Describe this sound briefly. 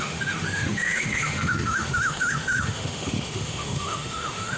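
Shallow stream trickling over rocks.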